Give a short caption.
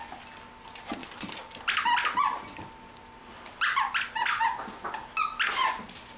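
Squeaky duck toys squeaked again and again in quick runs as Labradors chew on them, with short pauses between bouts.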